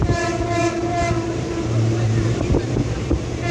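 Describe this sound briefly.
Passenger train running at speed, with a steady rumble of wheels on the rails and wind at an open door.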